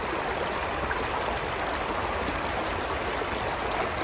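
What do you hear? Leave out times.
Shallow stream flowing over rocks: a steady wash of running water.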